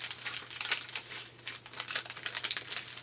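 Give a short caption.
Clear plastic packaging crinkling and paper pads rustling as craft supplies are handled.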